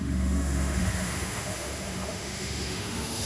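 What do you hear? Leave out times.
Two Razor MX500 electric dirt bikes riding past, one stock 36V and one fitted with a 48V lithium battery and 1800-watt Vevor motor. Their electric motors and chain drives give a steady low hum, with a hiss that swells as they go by.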